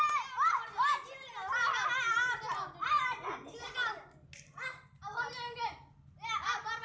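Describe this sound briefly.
Several boys shouting and calling out excitedly in high voices during a rough-and-tumble outdoor game.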